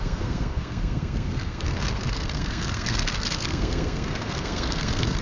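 Wind buffeting the microphone over sea washing across rocks, with a dense crackling, fizzing hiss building up after about a second and a half.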